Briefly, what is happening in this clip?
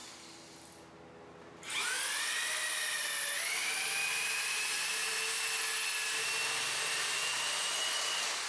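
Electric drill spinning a Forstner bit, milling the raised tread off aluminium diamond plate around a bolt hole so a washer will sit flush.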